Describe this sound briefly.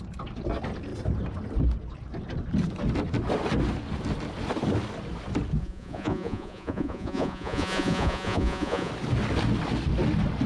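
Wind buffeting the microphone over water lapping and splashing against a small boat's hull.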